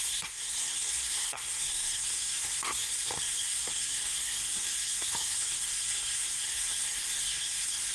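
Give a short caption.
A steady high insect chorus, with sharp irregular knocks of a knife blade splitting small sticks of kindling.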